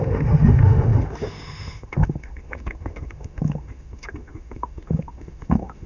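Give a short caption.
Underwater recording of a diver's regulator breathing.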